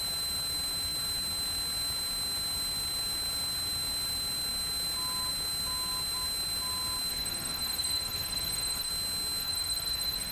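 A near-quiet aircraft audio feed with a faint steady hiss. About five and a half seconds in come four short beeps of one mid-pitched tone in a long-long-short-long pattern, like the Morse identifier of a radio navigation beacon heard through the avionics.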